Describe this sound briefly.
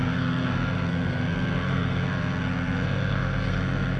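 The RC boat's twin brushed electric motors running steadily under throttle, heard from a camera on the hull. The motor tone holds one pitch, mixed with the rush of water.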